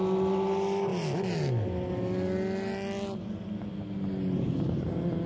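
High-revving racing engines running at a steady high pitch. About half a second in, one engine drops sharply in pitch. The steady tones fade at about the midpoint, and a rougher engine sound builds again near the end.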